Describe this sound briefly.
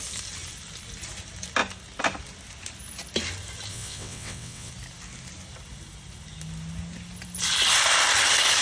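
Wooden spatula clicking and scraping in a steel wok over low background frying.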